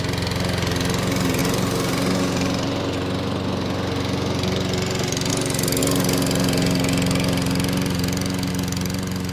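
Webb WER460SP self-propelled rotary petrol lawnmower running steadily while it cuts grass, its single-cylinder four-stroke engine and spinning steel blade under load. It gets a little louder about five and a half seconds in as it passes close by.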